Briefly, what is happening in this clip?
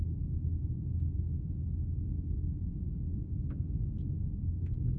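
Car on snow tires driving along an icy, snow-covered road: a steady low rumble of engine and tyre noise, with scattered faint ticks.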